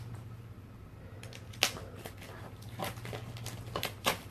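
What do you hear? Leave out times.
Plastic shrink-wrap being torn and peeled off a Blu-ray case.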